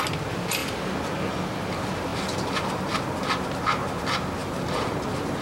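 Light metallic clicks and ticks from a ratchet with a 24 mm socket loosening the fill-and-level plug on a Mitsubishi Pajero's transfer case, then the plug being turned out by hand; a cluster of ticks about three a second comes in the middle. A faint steady low hum runs underneath.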